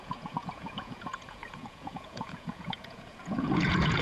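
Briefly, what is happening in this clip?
A scuba diver breathing underwater through an open-circuit regulator, with long pauses between breaths.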